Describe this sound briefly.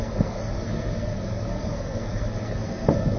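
Fireworks heard from a distance.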